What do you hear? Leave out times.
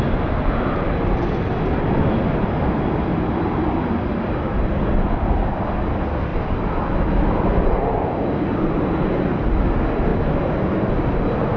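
Boeing 767-300F freighter's twin General Electric CF6 turbofans at takeoff thrust as it lifts off and climbs away.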